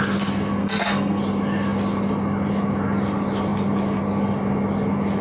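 A steel measuring spoon scraping and clinking against a glass jar while a spoonful of powder is scooped and levelled, with one sharp clink about half a second in. A faint steady hum continues underneath.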